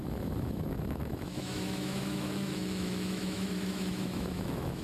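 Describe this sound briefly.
Gaui 330X-S quadcopter's electric motors and propellers buzzing in flight, the pitch rising and falling with the throttle, with wind noise on the onboard microphone.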